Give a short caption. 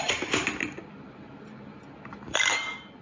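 Ramekin knocking and clinking against a ceramic plate in a string of sharp irregular taps as it is shaken to release an upturned flan.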